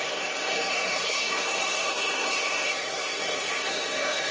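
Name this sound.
power tools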